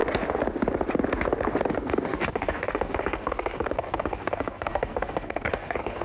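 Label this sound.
horse hooves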